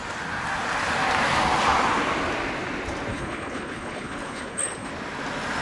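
A car passing on the road, its tyre and engine noise swelling to a peak about two seconds in and fading, with another vehicle approaching near the end.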